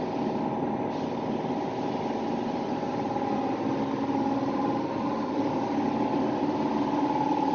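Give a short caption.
Gravity-feed air spray gun spraying primer with a steady hiss of compressed air, over the steady drone of the shop air compressor running.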